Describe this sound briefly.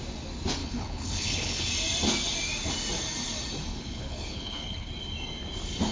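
Passenger coaches of an LHB rake rolling slowly along a platform as the train slows into its terminus: irregular knocks from the wheels passing over rail joints, over a steady rumble.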